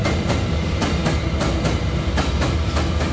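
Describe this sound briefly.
Empty iron-ore wagons of a long freight train rolling past, their wheels making a rapid, steady clatter with some ringing tones.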